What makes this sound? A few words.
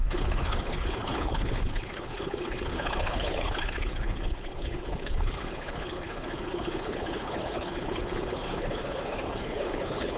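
diesel locomotive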